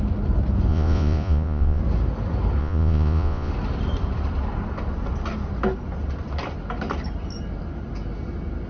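A Scania OmniCity double-decker bus on a Scania N230UD chassis, heard from inside the upper deck: the engine runs with a steady low rumble under light rattles and knocks from the body, with one sharp knock about six seconds in. The sound eases off over the second half as the bus slows for a stop.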